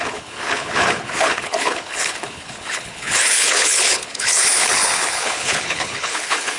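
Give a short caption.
HPI Sprint 2 RC drift car with a brushless motor, running and sliding on its drift tyres across asphalt: motor whine and tyre scrub.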